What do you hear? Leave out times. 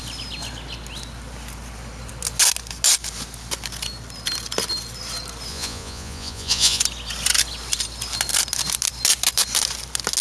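Brown packing tape pulled off its roll in repeated screeching strips as it is wound around a paper-wrapped firework cake. Quieter rustling and handling come first.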